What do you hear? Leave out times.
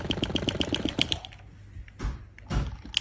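Battery-operated mini toy fan running, its small motor and spinning foam blades making a fast, even ticking.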